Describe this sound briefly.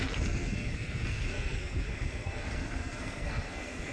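Mountain bike riding fast down a packed dirt trail: a steady rumble of tyres and wind on the camera's microphone, with a few sharp knocks and rattles from the bike over bumps.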